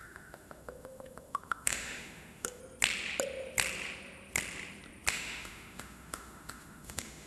Maribor, Koroska cesta, Vinarjski potok - Jamming with location / triggering acoustics of an under street passage
No artificial processing, just playing with interesting naturally occuring echoes of a sub street passage.
15 August 2012, 22:30